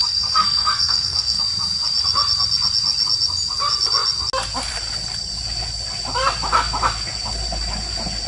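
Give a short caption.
Chickens clucking over a steady high drone of insects.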